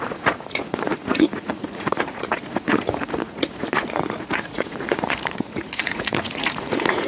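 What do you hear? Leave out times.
Close-miked chewing and mouth sounds of a person eating rfissa, shredded flatbread with chicken and lentils, by hand.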